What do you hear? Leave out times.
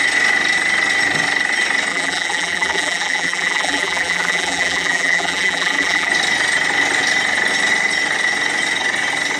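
Borewell drilling rig drilling through rock with a down-the-hole air hammer, compressed air blasting dust out of the borehole.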